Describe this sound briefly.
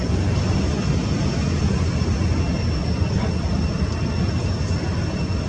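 A steady, unbroken low engine drone, with two thin high steady tones above it.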